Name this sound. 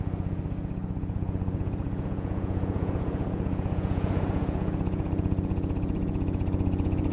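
engine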